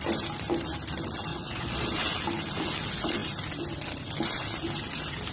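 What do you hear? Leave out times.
Green chillies and garlic cloves sizzling in hot oil in a kadai, with a continuous frying hiss. A wooden spatula stirs them, scraping and tapping the pan many times.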